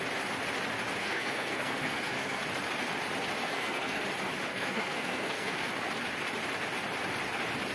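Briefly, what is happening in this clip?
Heavy rain falling on wet pavement and road, a steady, even hiss of rain.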